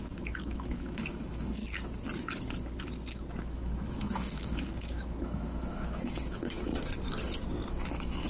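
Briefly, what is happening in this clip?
Close-miked chewing of spicy marinated raw crab (yangnyeom-gejang). It starts as soft, wet chewing.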